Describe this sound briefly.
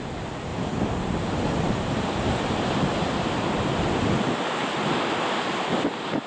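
Wind buffeting the microphone over the rushing noise of airliner jet engines.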